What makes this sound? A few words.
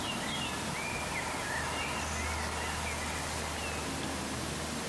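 birds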